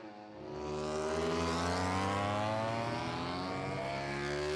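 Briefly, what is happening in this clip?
Aprilia RS-GP MotoGP bike's four-cylinder engine, first running at a steady speed.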